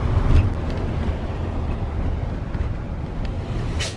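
Bus-based motorhome driving on a wet road, heard from inside the cab: a steady low engine drone under tyre and road noise. A short hiss cuts in about four seconds in.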